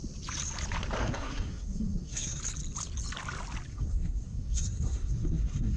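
Hooked spotted bass thrashing and splashing at the water's surface beside the kayak, in three bursts, over a steady low wind rumble on the microphone.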